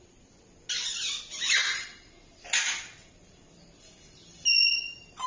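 African grey parrot making a few harsh, raspy calls, then a short clear whistle about four and a half seconds in and a brief lower whistle just after.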